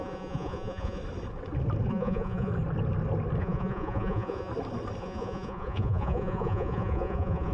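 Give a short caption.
Scuba breathing underwater: a continuous muffled rumble and gurgle of regulator exhaust bubbles.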